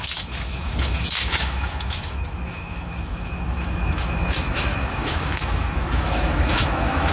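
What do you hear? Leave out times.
Dry grass and dead stems rustling, crackling and snapping as they are pulled up and torn out of a raised bed by gloved hands, in irregular quick snaps.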